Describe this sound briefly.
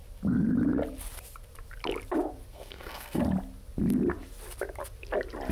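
Human stomach and bowels gurgling and rumbling in many short, irregular bursts.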